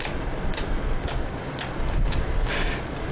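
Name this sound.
clicks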